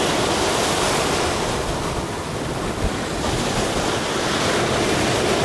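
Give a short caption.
Ocean surf.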